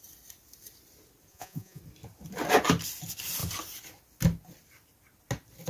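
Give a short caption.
Cardstock paper rustling and rubbing as a folded pocket is pressed flat by hand on a wooden table.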